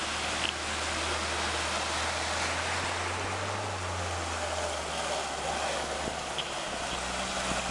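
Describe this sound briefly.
Lada Niva 4x4's engine running as it wades up a flooded stream, with water rushing and splashing around its wheels and body. Both grow louder as it comes closer.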